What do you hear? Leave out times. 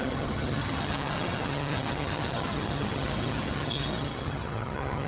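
Busy city street traffic: cars running and passing by in waves, with indistinct voices in the background.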